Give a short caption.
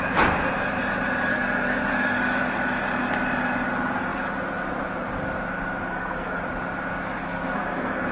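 Hyundai Tiburon's DOHC 16-valve four-cylinder engine idling steadily, just after its timing belt was replaced.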